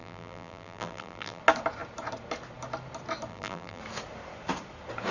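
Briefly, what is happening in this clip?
Irregular small clicks and taps from hands handling fine wires held in a metal alligator clip against a carbon-fibre wing.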